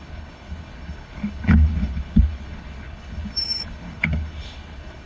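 A few scattered knocks, the loudest about one and a half seconds in, and a short high beep about three and a half seconds in, over a faint low rumble.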